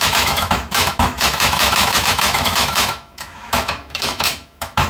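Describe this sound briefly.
Olympia Splendid 33 manual portable typewriter being typed on.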